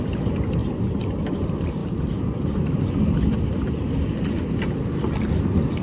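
Steady low rumble of wind and choppy water around a small boat at sea, with scattered faint ticks.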